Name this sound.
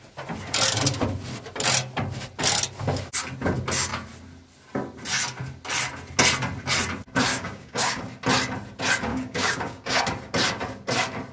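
ratchet wrench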